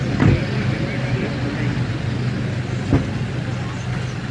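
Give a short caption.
A vehicle engine idling with a steady low hum.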